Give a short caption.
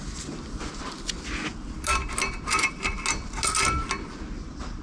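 Metal hand-tool work on a homemade valve spring compressor: sharp clicks of a pick against the valve collets.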